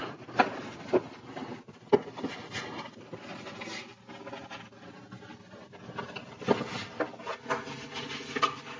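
Aftermarket M Sport-style plastic front bumper cover being worked by hand into the mounting tabs along its top edge: scattered light clicks, taps and plastic rubbing on plastic, with a sharper click near the end.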